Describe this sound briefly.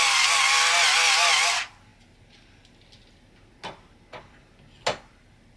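Small battery-powered pepper grinder whirring: two brief pulses.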